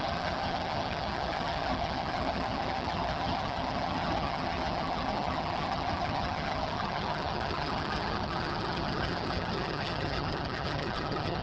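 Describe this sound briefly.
Small-block Chevy V8 of 300-plus horsepower, swapped into a 1984 Pontiac Fiero, idling steadily through its exhaust.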